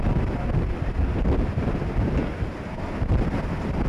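Hurricane-force wind buffeting the microphone, loud and rumbling in uneven gusts.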